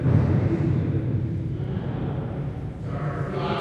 AMBPubl people walking up and down an echoey spiral staircase TK SASSMKH8020
Quite a few people walking up the 164 spiral steps of the Astoria Column as I walk down. It is quite narrow, crowded, and dizzying.
Microphones: Sennheiser MKH 8020 in SASS
Recorder: Zaxcom Maxx
ambience, crowd, echo, field-recording, people, reverb, spooky, talking, voices